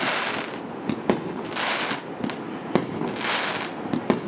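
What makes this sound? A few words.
fireworks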